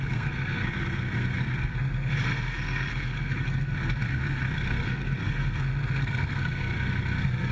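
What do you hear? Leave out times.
Micro stock dirt-track race car's engine running hard and fairly steadily as the car laps, heard from inside the cockpit, with small rises and dips in pitch.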